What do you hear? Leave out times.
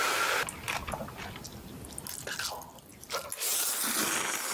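A person slurping instant ramyeon noodles off a fork.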